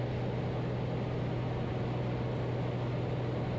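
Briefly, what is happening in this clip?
Light propeller aircraft's engine and propeller in cruise, heard inside the cabin: a loud, steady drone with a constant low hum that never changes.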